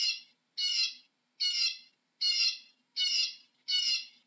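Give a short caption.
Eurasian bullfinch calling.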